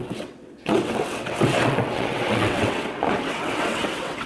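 Cardboard and packing paper rustling and scraping as a hand rummages inside a FedEx cardboard shipping box and pulls out its contents. After a short quiet start it is a steady rustle lasting about three and a half seconds.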